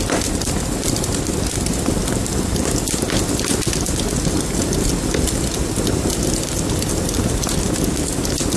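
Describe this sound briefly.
Wood campfire burning: irregular sharp crackles and pops, some much louder than others, over a steady low hiss of the flames.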